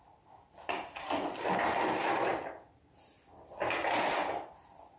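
Paper notes in a folder being handled and leafed through: two bouts of rustling, one about a second in and a shorter one about four seconds in.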